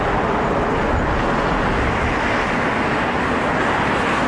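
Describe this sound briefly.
Steady city traffic noise.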